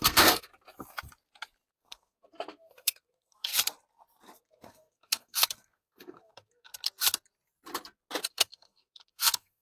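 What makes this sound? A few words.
gunshot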